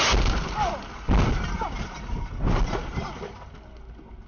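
A car crash heard from inside the car: a loud smash as something strikes the windshield and the glass breaks. Two more heavy impacts follow, about a second and a second and a half apart.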